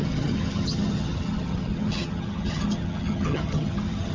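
Steady low hum of an idling vehicle engine, with a few short knocks and clicks from hands and tools working at a motorhome's wheel.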